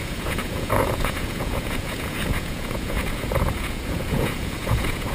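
Wind rumbling on the microphone of a camera carried at walking pace, with faint irregular knocks from footsteps on a sandy path.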